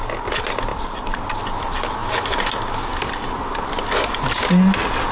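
Plastic wiring-harness connectors and cables being handled and plugged into a remote-start control module, giving scattered sharp clicks and rustling over a steady low hum. A short low tone sounds about four and a half seconds in.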